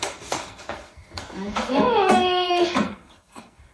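A short wordless voice sound, sliding down and then holding one note for about a second, after a few faint handling clicks.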